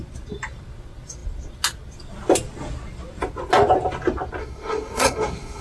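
Sharp clicks and small knocks from hand work on a Vaillant boiler's diverter valve motor: four louder clicks spread out, with fainter ticks between.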